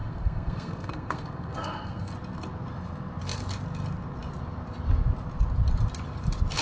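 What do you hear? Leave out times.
Thin bamboo strips clicking and rustling as they are woven over and under by hand.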